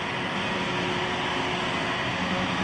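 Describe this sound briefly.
Model railway train running on its track: a steady rolling noise.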